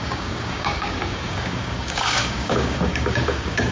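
Alcohol being poured from a plastic bottle into a small glass refill bottle, a faint trickle, then a few light clicks and taps as the bottles are handled and set down near the end.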